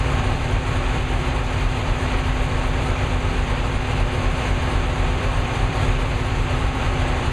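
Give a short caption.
Carbureted V8 with a Lunati solid-lifter cam idling steadily and loudly, its valve lash freshly set to .014 hot, air cleaner off.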